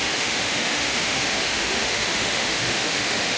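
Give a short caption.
Steady rushing of water in a rocky mountain stream and waterfall.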